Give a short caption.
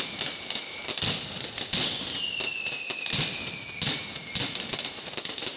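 Mascletà firecrackers going off in a dense, continuous barrage of loud bangs.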